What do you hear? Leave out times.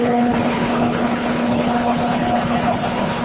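Claas Jaguar 950 forage harvester running under load while chopping maize: a steady machine drone with a strong held pitched tone.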